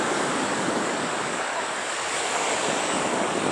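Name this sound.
ocean waves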